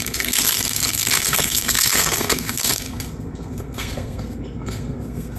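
Crinkling and tearing of a baseball card pack's foil wrapper as it is ripped open, lasting about three and a half seconds, followed by faint soft rustles of the cards being handled.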